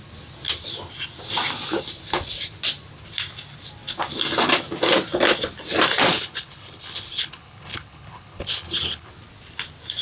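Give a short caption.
Paper being handled and worked close by: irregular crisp crackles, rustles and clicks.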